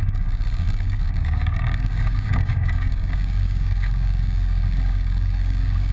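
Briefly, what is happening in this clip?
ATV engine running steadily under throttle on a dirt trail.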